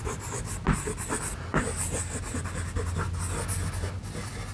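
Chalk writing on a chalkboard: three sharp taps in the first two seconds, then faint scratching strokes of handwriting that die away near the end.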